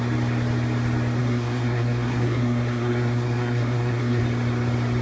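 Steady low electrical hum with a faint even hiss, holding the same level throughout.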